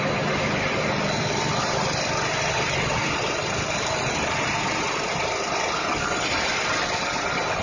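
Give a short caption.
Fried snack chip production line machinery running: a steady mechanical din with hiss.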